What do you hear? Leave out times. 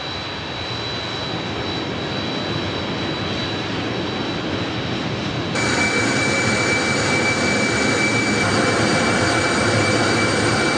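Jet engines of an Antonov An-124 Ruslan transport running as it taxis.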